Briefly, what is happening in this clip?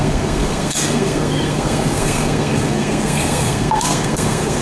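Thick cake batter being poured and scraped from a steel mixing bowl into an aluminium cake tin: a few soft clinks of metal on metal, the last ringing briefly, over a steady low hum.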